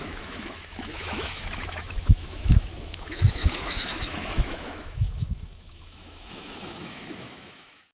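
Small waves washing on a shingle shore, with splashing at the water's surface from a hooked mackerel being reeled in, and a few low knocks around the middle. The sound cuts to silence near the end.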